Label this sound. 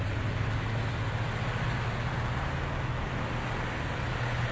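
diesel locomotive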